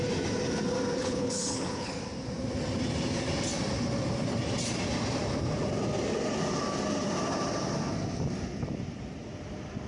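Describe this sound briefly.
Electric SBB Re 460 locomotive pushing a double-deck passenger train away from the platform. The whine of its traction drive climbs steadily in pitch as the train accelerates, over a rumble of wheels on rails.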